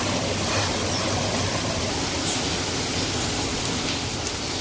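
Small waterfall pouring over rocks into a pool: a steady rush of falling, splashing water.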